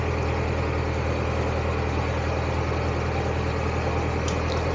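Narrowboat's diesel engine running steadily while cruising, a low even hum with a slight regular pulse.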